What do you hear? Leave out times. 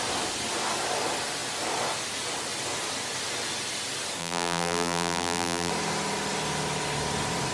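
Compressed-air gravity-feed spray gun hissing steadily as it sprays black paint onto motorcycle body panels.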